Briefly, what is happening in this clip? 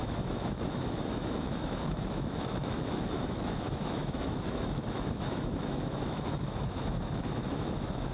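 Heavy wind rushing over the microphone of a Honda CBR250R at high speed, over the steady running of its single-cylinder engine. A thin steady high whine sits above it throughout.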